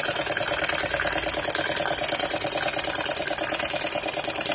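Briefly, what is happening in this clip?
Jensen #20G toy live steam engine running steadily under load from its belt-driven generator: a rapid, even clatter over a steady high hiss.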